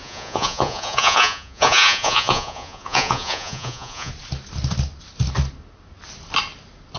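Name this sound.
packaging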